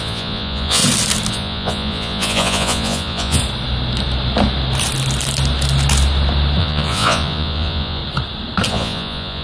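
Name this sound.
plastic wrapping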